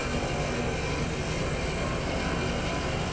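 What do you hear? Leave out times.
HO-scale brass F7 A-B diesel model set running on the track: a faint, steady whir of its electric motor and gearing, with a thin, constant whine.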